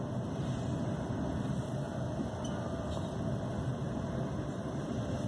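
Inside the carriage of a Class 350 electric multiple unit running at speed: a steady low rumble of wheels on rail and running gear.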